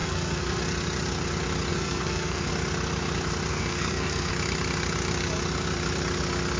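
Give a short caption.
An emergency vehicle's engine idling steadily close by, a constant low hum with no change in speed.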